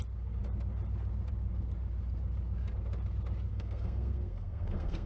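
Jeep Wagoneer's engine running with a steady low rumble. The rumble shifts a little over three and a half seconds in, with a few faint clicks above it.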